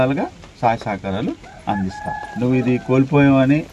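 A rooster crowing about two seconds in, over men's voices talking.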